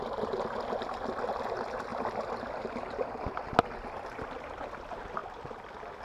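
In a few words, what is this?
stream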